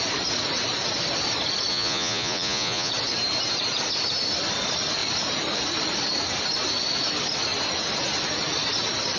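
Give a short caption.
Steady chorus of insects, a continuous high trill.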